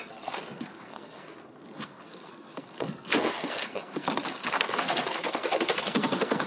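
A yellowfin tuna beating its tail in the water against the side of a kayak, a quick run of splashes that starts about three seconds in and grows louder. The fish has just been killed and the thrashing is its reflex spasms.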